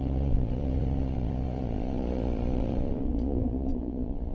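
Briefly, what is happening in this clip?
Old pickup truck's engine running steadily, heard from inside the cab while driving, with a few brief clicks or rattles later on.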